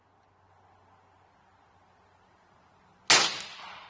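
Umarex Gauntlet .30-calibre PCP air rifle firing a single shot a little over three seconds in: one sharp report with a short decaying tail.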